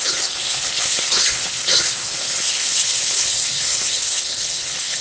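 Shredded cabbage, baby scallops and vegetables sizzling in hot oil in a wok, a steady hiss. A metal spatula scrapes and tosses them a few times in the first two seconds or so.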